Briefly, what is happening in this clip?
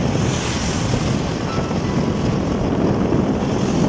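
Steady wind noise buffeting the microphone of a moving vehicle, with road and traffic noise beneath it.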